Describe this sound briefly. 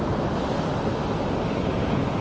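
Steady sea surf with wind blowing on the microphone, a continuous rushing noise heaviest in the low end.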